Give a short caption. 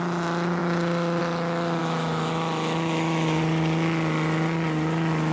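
Dodge Ram pickup's Cummins turbo-diesel inline-six held at high revs under full load, pulling the weight-transfer sled with a steady note.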